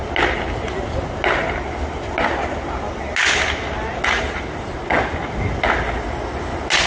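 Step dancer's body percussion: sharp stomps and hand claps landing about once a second with uneven spacing, some louder than others.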